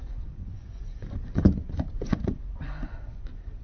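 Irregular knocks, clicks and rattles as a freshly caught redfin is handled in a plastic kayak, the fish and tackle knocking against the hull; the loudest knocks come about one and a half to two and a half seconds in.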